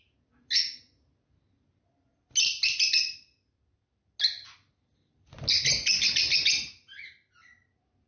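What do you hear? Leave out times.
Lutino rosy-faced lovebirds calling: short, shrill chirps in quick clusters, on and off, with gaps of silence between them.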